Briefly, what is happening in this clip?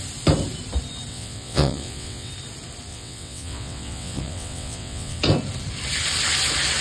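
Onions, chillies and a red masala sauce sizzling in oil in a black iron wok while a long-handled metal ladle stirs and scrapes, knocking against the wok again and again.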